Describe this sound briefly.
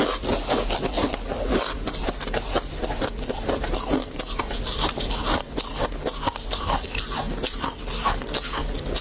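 Freezer frost being chewed close to the microphone: a dense, unbroken run of crisp crunches and crackles.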